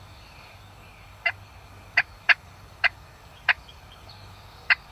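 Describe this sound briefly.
Wild turkey calls.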